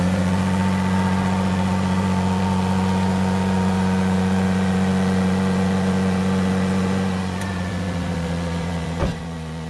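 Toyota Solara engine heard at the tailpipe, fast-idling steadily just after a cold start, with the muffler flange joint freshly resealed with a new gasket and bolts. The idle steps down a little about seven seconds in, and there is a single sharp click a couple of seconds later.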